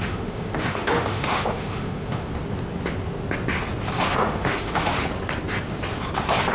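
Pages of a thick paperback book being turned by hand: a string of soft paper swishes and rustles, several in a row.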